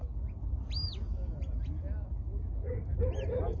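A single high whistled note about a second in, rising then falling, over a steady low rumble of wind on the microphone; a man's voice calls "lie down" to a herding dog near the end.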